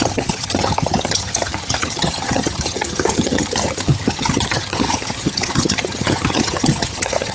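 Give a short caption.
Heavy rain falling: a dense, irregular patter of drops, some loud and close, over a steady hiss.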